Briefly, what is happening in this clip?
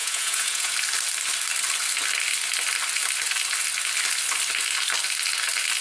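Raw pork loin slices sizzling loudly and steadily in hot oil in a de Buyer iron frying pan as they are laid in with chopsticks, four slices in all, with an occasional faint knock.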